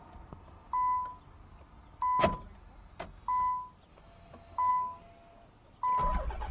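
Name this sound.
car chime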